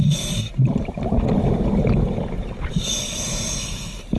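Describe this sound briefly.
Scuba diver breathing underwater through a regulator.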